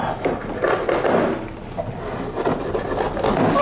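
Plastic packing straps being cut and pulled off a large cardboard box: a scatter of short scrapes, snaps and clicks with the rustle of the straps and cardboard being handled.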